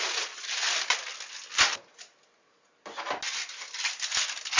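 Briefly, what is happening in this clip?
Tap water running over bean sprouts in a metal strainer as they are rinsed.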